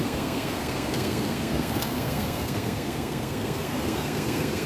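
River in flood: high, fast floodwater rushing steadily, carrying a mass of driftwood.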